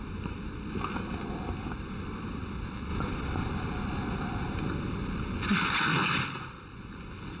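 A dog sneezes once, loudly and suddenly, about five and a half seconds in, over steady background hiss.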